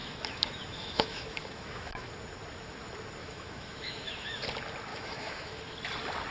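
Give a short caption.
Kayak moving on a slow river: paddle strokes in the water and a few sharp knocks.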